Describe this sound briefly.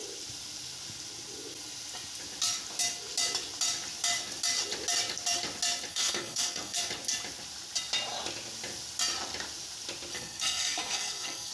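Momos deep-frying in a kadhai of oil on a low flame.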